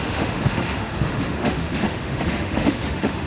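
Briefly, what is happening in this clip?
Freight wagons rolling past, their wheels clacking over the rail joints in a continuous string of knocks over a steady rumble.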